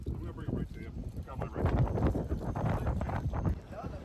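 Wind buffeting a phone microphone, with heavy low rumbling and handling knocks, under indistinct voices of people talking.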